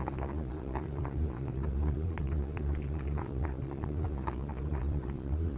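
Pet rabbit nibbling and chewing a compressed hay treat on a stick: faint, irregular crunchy clicks several times a second, over a low steady hum.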